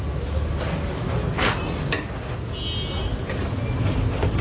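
Busy street ambience: a steady low rumble of traffic and crowd, with scattered clicks and clatter from the food counter and a brief high-pitched tone about three seconds in.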